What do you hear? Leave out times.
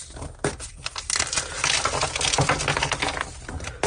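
Blocks of gym chalk coated in coloured powder being crushed and squeezed by hand.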